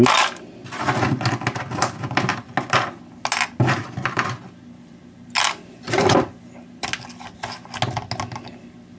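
Small pieces of scrap steel from a dismantled hedge trimmer clinking and clattering against each other as they are handled and dropped onto a pile, in several irregular runs of metallic clinks with short pauses between.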